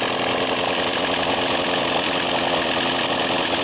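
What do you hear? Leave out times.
O.S. FF-320 Pegasus flat-four, four-stroke model aircraft engine running with its propeller.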